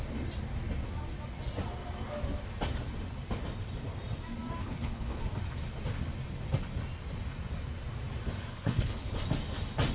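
Coach of the Jabalpur–Somnath Express running on the rails, heard from the open doorway: a steady low rumble with sharp, irregular knocks as the wheels cross rail joints and pointwork. The knocks come more often in the last few seconds.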